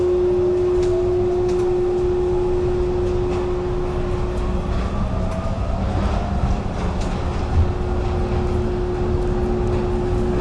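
O'Hare airport people mover, a rubber-tyred automated VAL train, running along its guideway. A steady rumble and a constant hum, which drops out around the middle and returns near the end, mix with a motor whine that rises slowly in pitch as the train picks up speed, and occasional short clicks.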